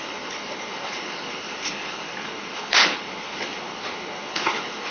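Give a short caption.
Scattered light clicks and taps of dishes and food being handled at a plated meal.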